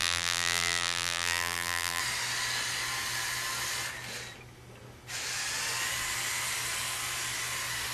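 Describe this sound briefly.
Electric motors and plastic gears of a motorized Lego Technic truck whining as it drives, the pitch wavering with speed.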